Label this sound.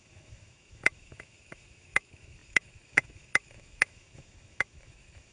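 gear rattle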